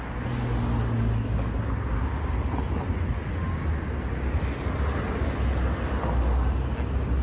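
Steady low rumble of road traffic on a city street, fading in at the start.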